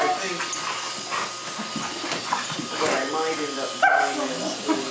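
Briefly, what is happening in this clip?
Two dogs play-fighting, making dog noises throughout.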